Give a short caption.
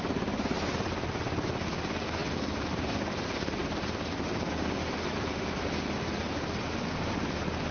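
Sikorsky UH-60 Black Hawk helicopter sitting on a ship's deck with its twin turboshaft engines and main rotor running steadily.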